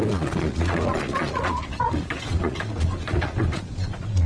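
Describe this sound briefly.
Irregular sharp taps and clicks of a newly caught oriental magpie-robin hopping and fluttering against the walls of a clear plastic-jar cage, the restless jumping of a bird not yet used to the cage.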